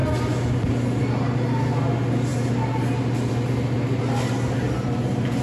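Steady low machine hum, with faint background voices and one small click about half a second in.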